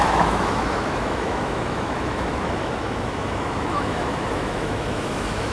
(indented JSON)
{
  "title": "пл. Героїв Чорнобиля, Вінниця, Вінницька область, Україна - Alley12,7sound9Centralbridge",
  "date": "2020-06-27 12:20:00",
  "description": "Ukraine / Vinnytsia / project Alley 12,7 / sound #9 / Central bridge",
  "latitude": "49.23",
  "longitude": "28.48",
  "altitude": "234",
  "timezone": "Europe/Kiev"
}